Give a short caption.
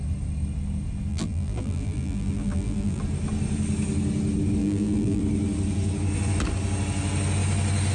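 A 1953 Chevrolet 3100 pickup's 350 V8 cold-started: a few clicks and knocks.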